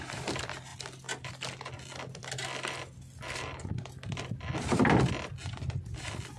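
Fishing handline being hauled in hand over hand in a small boat: scattered rustles and knocks of line and hands against the boat, over a steady low hum, with one louder thump about five seconds in.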